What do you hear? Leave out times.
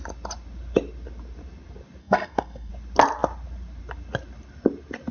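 White school glue squeezed out of plastic Elmer's glue bottles into a glass bowl: scattered wet plops and squelches with light clicks and knocks from the bottles being handled.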